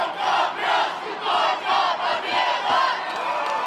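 Crowd of ice hockey spectators cheering and shouting, many voices rising and falling in waves.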